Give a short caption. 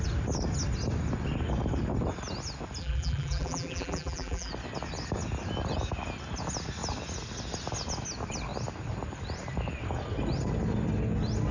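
Evening outdoor ambience: many short, high bird chirps over a low steady hum, with a thin constant high tone and occasional knocks.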